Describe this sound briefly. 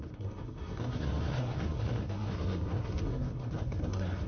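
Tatra T3 tram running along the track, heard from the driver's cab: a steady low rumble of motors and wheels on rail.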